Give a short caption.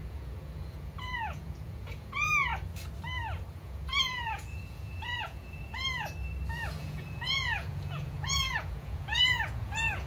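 Young kitten meowing over and over.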